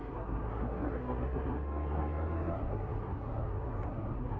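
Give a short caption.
Yamaha YBR 125G motorcycle's single-cylinder four-stroke engine running on the move, under heavy wind rumble on the helmet microphone.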